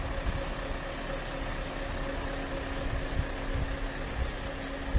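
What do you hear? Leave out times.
Scania lorry's diesel engine idling, a steady hum over a low rumble.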